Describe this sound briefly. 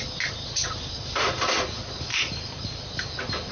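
An aluminium drink can being opened: a few clicks of the pull tab.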